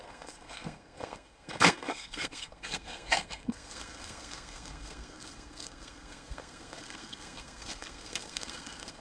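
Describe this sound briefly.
Hand digging and planting: a spade scraping and soil being tipped and handled.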